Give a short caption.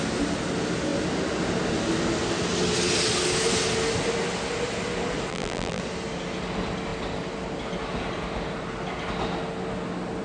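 Kintetsu 21000 series Urban Liner plus electric train pulling out and running away along the platform.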